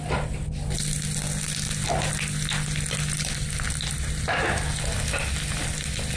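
Chopped onions sizzling in hot oil in a miniature clay pot, a fine crackling fizz that starts about half a second in.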